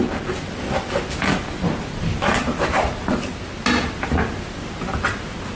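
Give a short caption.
Chef's knife cutting through a minced-meat waffle on a cutting board: a scatter of faint crunches and taps of the blade on the board.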